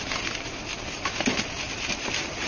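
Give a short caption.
Bubble wrap crinkling and rustling as hands unwrap and handle a new alloy motorcycle wheel, with many irregular sharp crackles.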